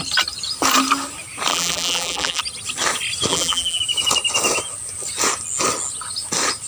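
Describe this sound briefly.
Hands kneading and crumbling damp rice bran on a woven plastic sack: a run of soft crunches and rustles.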